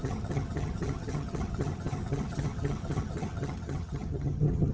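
Narrowboat engine running steadily at cruising speed, with an even beat of about four to five pulses a second. Near the end a louder low rumble swells briefly.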